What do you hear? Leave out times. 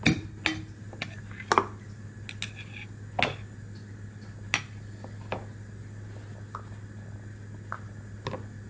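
Clear plastic cups clacking against each other and a plastic high-chair tray as a toddler handles them: irregular sharp knocks.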